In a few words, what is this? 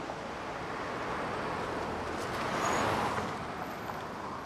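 car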